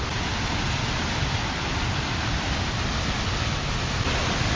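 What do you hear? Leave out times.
Rifle Falls, a multi-stranded waterfall, rushing steadily: an even, unbroken roar of falling water.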